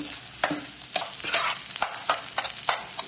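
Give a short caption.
Metal spatula scraping and knocking against a nonstick wok in repeated strokes, stir-frying rice with diced vegetables, sausage and egg, over a steady sizzle of oil in the hot pan.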